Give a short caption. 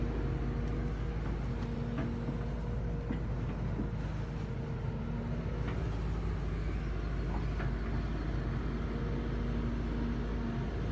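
Kobelco SK-series hydraulic crawler excavator running steadily with a constant engine hum while it digs and moves wet mud.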